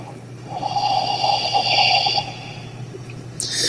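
A man blowing one long, steady breath of about two seconds onto a small sensor board held at his lips, followed by a short breath in just before the end.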